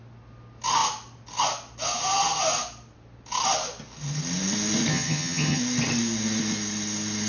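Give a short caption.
Circuit-bent 'Sounds of Nature' flashlight toy playing its glitched, pitch-bent sound samples: several short bursts of harsh noise.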